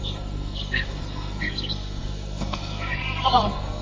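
A sheep bleats once, a wavering call a little after three seconds in, after several short bird chirps in the first half.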